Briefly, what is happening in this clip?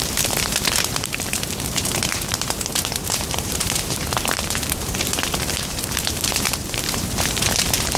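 Prairie grass fire burning through dry standing tall forb stalks such as goldenrod, a dense, continuous crackling.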